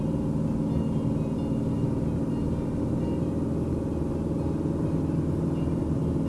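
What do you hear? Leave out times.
Fiat Ducato van's 160 hp diesel engine and tyre noise heard from inside the cab while driving at a steady speed.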